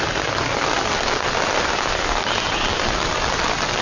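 Heavy rain falling steadily onto floodwater covering a street, an even hiss of drops striking the water.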